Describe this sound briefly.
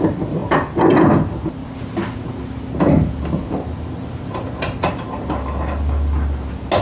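Metal clinks and knocks of hand tools, bolts and steel brackets being handled while ditch lights are mounted at a truck's hood hinge.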